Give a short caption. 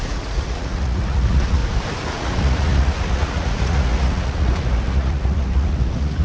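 Wind buffeting the microphone with a heavy, gusting low rumble, over the steady rush of choppy water.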